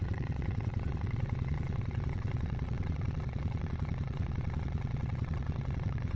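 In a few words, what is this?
motorcycle engine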